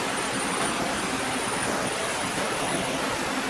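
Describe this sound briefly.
Steady, even rushing noise of packaging machinery running in the workshop.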